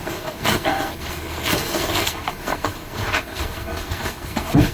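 Wooden bee box sides being handled and pushed together at their finger joints: a few light wood-on-wood knocks, with a sharper knock near the end.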